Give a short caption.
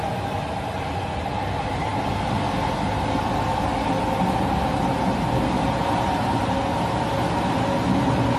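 Subway train running, heard from inside the car: a steady rumble with a held hum.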